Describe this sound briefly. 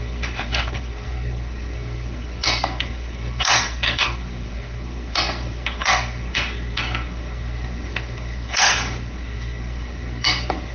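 A ratchet torque wrench clicking as the cylinder head nuts are tightened to 30 ft-lb. The clicks are sharp and irregular, some single and some in quick clusters.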